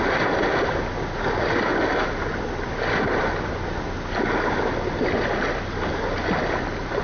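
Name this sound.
waves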